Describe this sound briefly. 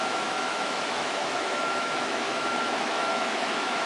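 Small wheat flour mill machinery running: roller mills and the air pipes and cyclones of the mill give a steady, dense rush of noise with a constant high whine over it.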